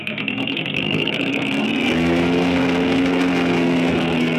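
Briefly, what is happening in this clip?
VW Golf Mk1 rally car's 1.6-litre 8-valve four-cylinder engine, standing still.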